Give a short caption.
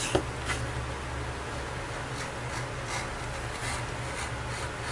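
Razor-sharp HSS M2 steel paring knife shaving thin strips off the edge of a leather block: a series of faint scraping strokes.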